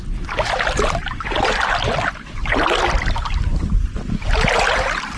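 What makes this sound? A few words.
wading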